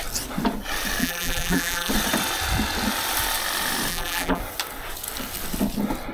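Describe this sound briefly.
Billy Goat KV601SP walk-behind leaf vacuum being pushed with its engine off, its wheels and frame rattling and knocking irregularly as it rolls down a metal mesh trailer ramp and over concrete and grass.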